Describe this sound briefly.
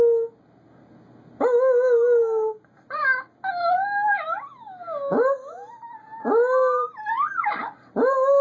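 Chihuahua howling.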